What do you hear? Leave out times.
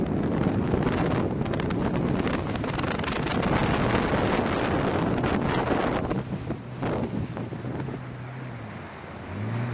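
Outboard motor of a wooden river longboat running under way, with the rush of water and wind on the microphone.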